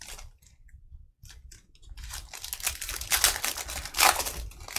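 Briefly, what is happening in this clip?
Trading-card pack wrappers crinkling and tearing as packs are opened and the cards handled, in three spells of rustling with short pauses between.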